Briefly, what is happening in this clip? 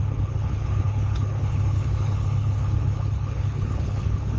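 Tugboat's diesel engines running with a steady low drone, heard inside the wheelhouse.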